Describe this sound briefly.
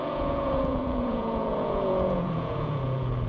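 Modified Aston Martin V12 Vantage S's V12 engine and exhaust, heard close to the tail.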